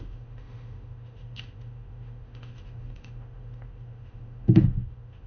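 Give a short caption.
Light clicks and taps from small metal gears and parts being handled and pressed into place inside an open fishing reel frame.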